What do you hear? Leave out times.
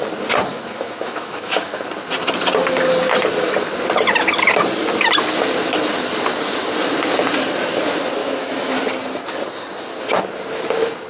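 Hand tools being handled on a wooden workbench: a cordless drill and small tools picked up and set down, giving scattered clicks and a few sharp knocks.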